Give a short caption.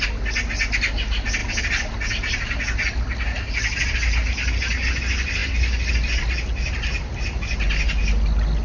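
Shallow stream trickling over pebbles.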